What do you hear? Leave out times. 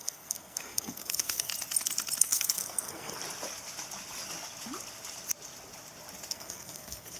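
Wet chocolate Labrador retriever shaking the pool water off its coat.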